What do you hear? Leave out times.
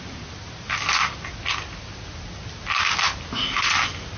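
Plastic 4x4 speedcube being turned rapidly by hand: flurries of quick clicking and clacking layer turns separated by short pauses.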